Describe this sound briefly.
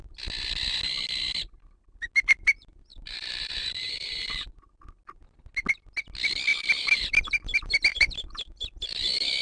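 Booted eagles calling at the nest.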